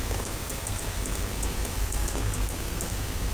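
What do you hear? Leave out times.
Computer keyboard keys clicking in irregular runs of typing, over a steady low electrical hum.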